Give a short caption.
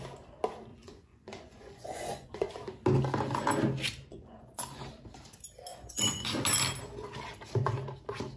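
Eating utensils clattering and scraping against a cup-noodle cup, with knocks of the cup and glass on a table.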